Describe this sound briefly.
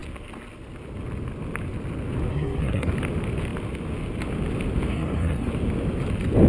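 Wind noise buffeting the microphone of a camera riding a mountain bike fast downhill, over the steady rumble of the tyres rolling on dirt and gravel. There are three louder buffets.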